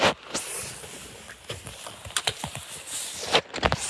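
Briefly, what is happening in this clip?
Handling noise from a phone being moved about against a jacket: fabric brushing over the microphone, with irregular knocks and clicks from fingers and bumps.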